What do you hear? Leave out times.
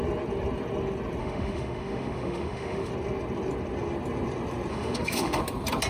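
Low rumble of a commuter train and a freight train rolling on, with road cars passing close by.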